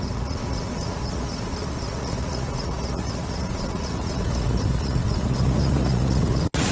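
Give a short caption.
Mi-35 helicopter in flight heard from on board: a loud, steady rush of rotor, engine and wind noise with a high whine that wavers slightly.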